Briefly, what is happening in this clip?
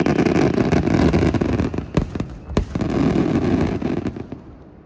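Fireworks going off: a sharp bang.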